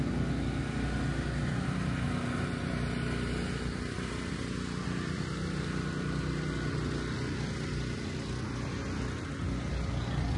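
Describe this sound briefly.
Food-truck generators, small engines running steadily with a constant low hum.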